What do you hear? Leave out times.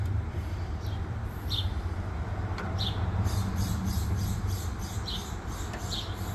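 A steady low engine hum.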